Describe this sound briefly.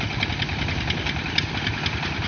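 Horizontal single-cylinder diesel engines of two-wheel hand tractors running with their exhaust pipes removed, a rapid, steady chugging.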